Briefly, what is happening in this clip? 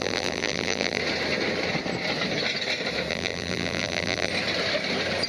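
Komatsu crawler bulldozer working: diesel engine running steadily under load while its steel tracks clank and squeal, with no break in the sound.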